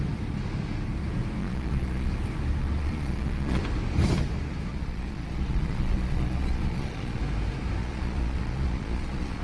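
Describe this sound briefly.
Songthaew pickup driving along a town street, heard from inside the cab: a steady engine and road rumble.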